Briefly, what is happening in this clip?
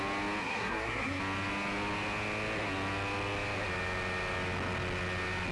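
Race motorcycle engine heard on board at full throttle, its pitch climbing in steps with a sudden drop at each upshift.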